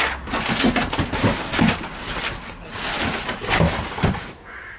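Cardboard boxes and packing being handled: rustling and scraping of cardboard with several dull knocks, the loudest about two seconds in and again near four seconds.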